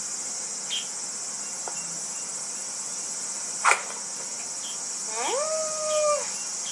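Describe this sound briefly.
Steady high-pitched insect chorus, with an axe splitting firewood on a chopping block.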